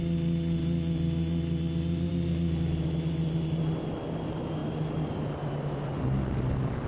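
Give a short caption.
Multirotor drone's electric motors and propellers, heard from the camera mounted on the craft: a steady hum with several overtones.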